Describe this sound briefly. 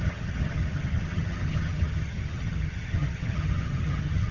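Wind buffeting the action camera's microphone in a steady, gusty low rumble, over a fainter hiss of choppy sea washing against shoreline rocks.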